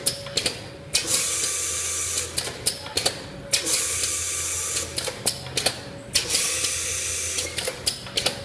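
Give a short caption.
A four-axis CNC engraving machine running a repeating program.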